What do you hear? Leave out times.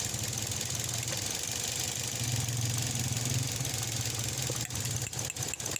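Toyota Vios four-cylinder petrol engine idling steadily, heard with the hood open.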